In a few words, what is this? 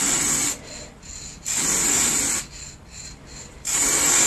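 spray can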